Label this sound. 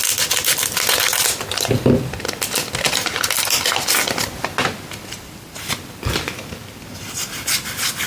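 booster pack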